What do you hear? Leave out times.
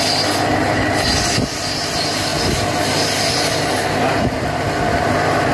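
Metal lathe cutting steel: the tool bit scrapes and squeals steadily against the turning workpiece, the high squeal dropping out briefly several times. The metal is very hard.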